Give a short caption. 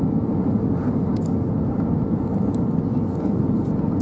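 Steady cabin roar inside an Airbus A320-232 on descent, heard from a seat over the wing: airflow and its IAE V2500 jet engines, with a constant hum tone running through it.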